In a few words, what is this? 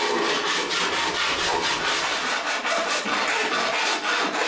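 file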